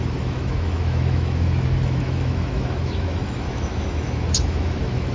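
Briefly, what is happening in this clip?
Diesel engine of an articulated city bus running with a steady low hum as it creeps forward in street traffic.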